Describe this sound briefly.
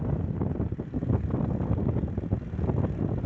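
Loud, steady wind noise on the microphone over the running of a vehicle moving at speed across rough ground, with many small knocks throughout.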